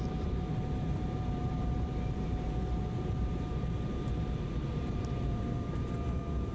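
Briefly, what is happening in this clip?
Jet airliner cabin noise on landing.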